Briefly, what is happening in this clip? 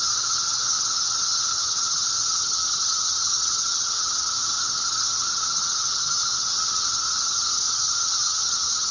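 Dense chorus of periodical cicadas (Magicicada) in a mass emergence: a loud, unbroken drone with a steady mid-pitched whine and a high hiss above it.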